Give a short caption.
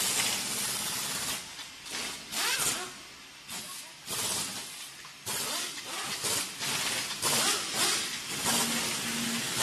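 Pneumatic assembly tools and air lines hissing with compressed air in bursts of varying length.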